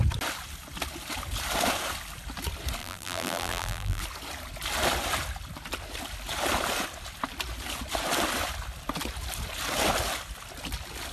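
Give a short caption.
Water being bailed out of a shallow muddy pool with a plastic basin.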